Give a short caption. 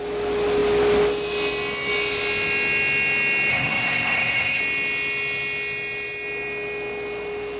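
Small table saw motor starting with a steady hum.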